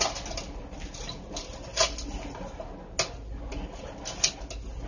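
Light clicks and small rattles from the metal parts of an oil lantern being handled and fitted, with about four sharper clicks spread through.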